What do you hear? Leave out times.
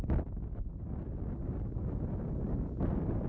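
Wind buffeting a phone's microphone, a loud, uneven low rumble.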